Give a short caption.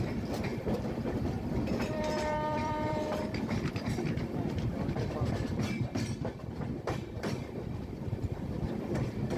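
Rajdhani Express LHB coach rolling slowly, its wheels rumbling and clicking irregularly over rail joints and points.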